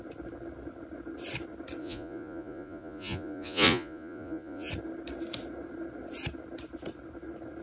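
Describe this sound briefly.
Trading cards being handled one by one.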